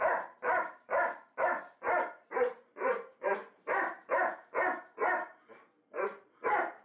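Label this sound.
dog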